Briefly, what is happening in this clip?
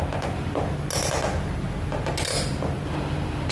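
Black felt-tip marker drawing on paper.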